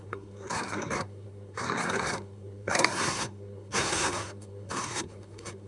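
Short scraping strokes, five in a row about a second apart, then a few fainter ones, over a steady low hum.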